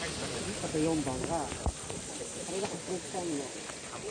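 Overlapping chatter of many spectators' voices with a steady high hiss, and one sharp click just under two seconds in.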